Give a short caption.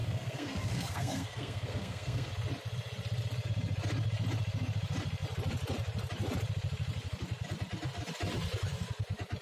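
Auto-rickshaw engine running steadily under way, heard from inside the cabin with road noise.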